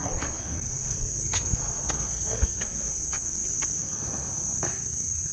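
Steady, high-pitched insect chorus, a constant drone, with a few sharp knocks and clicks scattered through it, the loudest about two and a half seconds in.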